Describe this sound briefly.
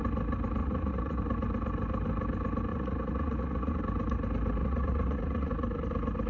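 Scooter engine idling steadily, picked up close by a microphone on the scooter itself.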